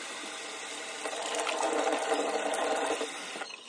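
Kitchen faucet running, its stream splashing into the sink as hands are rubbed under it; the sound cuts off suddenly near the end.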